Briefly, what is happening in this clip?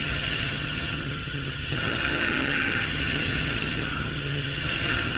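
Dirt bike engine being ridden hard.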